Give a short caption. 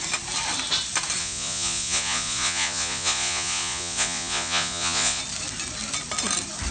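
Garlic rice sizzling on a teppanyaki steel griddle as two metal spatulas chop, scrape and turn it, with frequent sharp clicks of the spatula edges striking the steel over a steady hiss.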